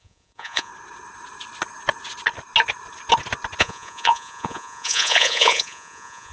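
Pieces of blanched beef short rib put one by one into an aluminium pressure cooker, a series of sharp knocks against the pot. Near the end, water is poured in for about a second.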